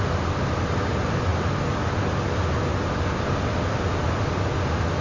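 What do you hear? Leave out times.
Steady cockpit noise of a Beechcraft Premier 1A business jet in flight: an even rush of airflow and engine noise with a low hum underneath.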